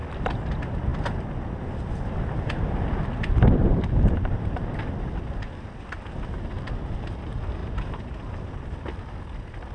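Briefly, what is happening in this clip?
Mountain bike ridden fast down a leaf-covered dirt trail: tyres rolling over leaves and dirt and the bike rattling, with scattered sharp clicks over bumps and wind rushing on the microphone.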